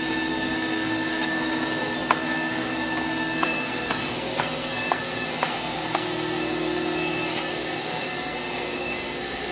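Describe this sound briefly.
Volvo EC220EL excavator running steadily, its engine and hydraulics working as the upper structure swings round.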